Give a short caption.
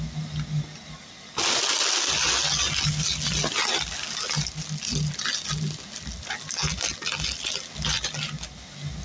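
Thin clear plastic bag crinkling in irregular bursts as a hand works inside it, taking out slices of sandwich bread.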